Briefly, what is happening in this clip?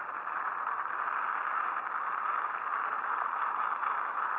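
Mountain bike riding over snow and slush: a steady rushing of tyre and wind noise with rattling from the bike, broken by a few sharp knocks as it jolts over bumps.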